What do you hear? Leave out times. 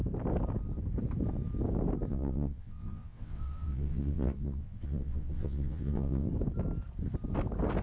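Strong gusty wind buffeting the microphone, with short high beeps at irregular intervals, each a slightly different pitch, typical of a hang glider's variometer responding to the gusts.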